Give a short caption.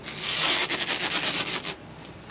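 Masking tape being pulled off the roll and laid along a boat hull to mark the waterline.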